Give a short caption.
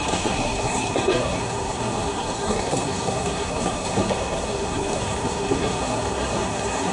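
Distant E655 "Nagomi" train pulling away from a station: a steady low rumble with a few faint clicks scattered through it.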